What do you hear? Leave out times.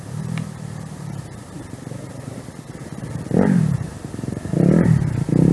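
Dirt bikes approaching.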